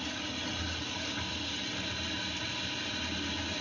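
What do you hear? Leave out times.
Tankless push-button flush-valve toilet flushing: water rushes into the bowl with a steady loud hiss and swirl.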